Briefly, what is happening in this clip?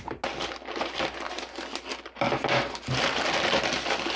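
Grey plastic courier mailer bag crinkling and rustling as it is cut open and handled, with scattered clicks and taps.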